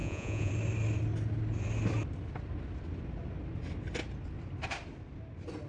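Metal hand tool scraping at the flange of a truck gearbox cover, cleaning off old gasket material, with a few short sharp scrapes in the second half. A steady machine hum with a high whine runs at first and stops about one and a half seconds in.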